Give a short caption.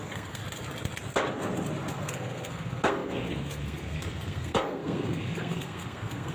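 Hammer blows on steel.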